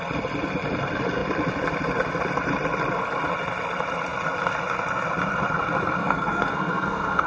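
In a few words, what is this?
motorboat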